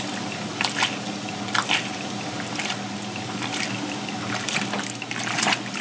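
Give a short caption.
Vintage Sears Kenmore belt-drive top-load washing machine agitating a load of work pants: the motor and drive hum steadily while the agitator churns the water, with repeated splashing and sloshing in the tub.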